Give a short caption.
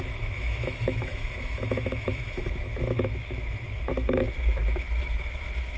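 Drift trike rolling fast down an asphalt road: a steady rumble of its wheels on the road surface mixed with wind noise.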